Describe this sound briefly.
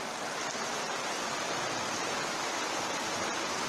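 Heavy thunderstorm rain pouring down steadily.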